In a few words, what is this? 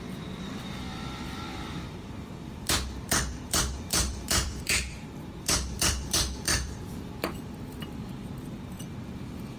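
hammer and chisel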